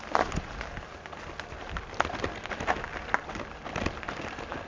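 Mountain bike riding a dry, leaf-covered forest trail, heard from a camera mounted on the rider or bike. The tyres crackle steadily over leaves and twigs, and the bike gives sharp knocks and rattles over bumps, the loudest about half a second in and several more in the middle.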